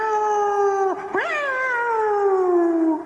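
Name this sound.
wail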